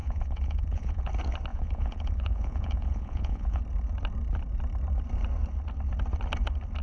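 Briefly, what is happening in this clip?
Wind buffeting a GoPro's microphone as a mountain bike rides fast along a rough dirt trail, heard as a steady deep rumble. Frequent clicks, knocks and rattles from the bike jolting over rocks and roots run through it.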